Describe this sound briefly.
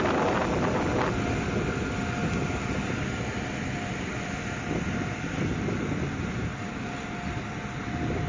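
Container freight train rolling past close by: a loud, steady rumble and clatter of wagon wheels on the rails, with air from the passing train buffeting the microphone.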